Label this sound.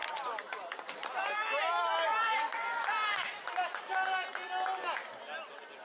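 crowd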